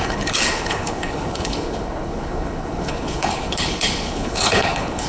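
A few scattered light metallic clicks and clinks as a loose brake caliper is handled and tied up to the strut with a cable tie.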